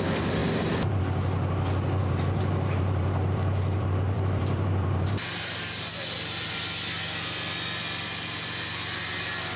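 Low, steady engine drone of a fishing boat. From about five and a half seconds in, an angle grinder cuts steel, a steady high whine over a hiss.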